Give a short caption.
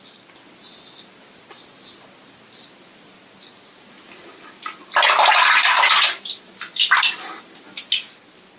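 Merkur Progress adjustable double-edge safety razor scraping through lathered stubble on the chin and neck.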